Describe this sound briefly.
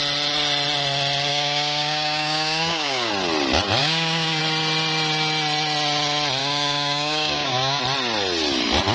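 Stihl two-stroke chainsaw cutting into a felled mahogany log, running at high revs under load. Its engine speed drops and climbs back several times as the cut is eased off and re-entered.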